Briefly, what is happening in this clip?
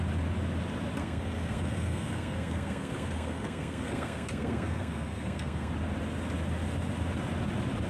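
A vehicle's engine running steadily while travelling along a dirt road, with wind on the microphone and a couple of short knocks from the ride.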